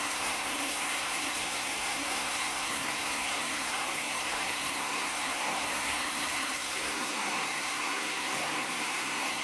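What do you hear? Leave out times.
Band sawmill blade cutting lengthwise through a teak log: a steady, continuous machine noise.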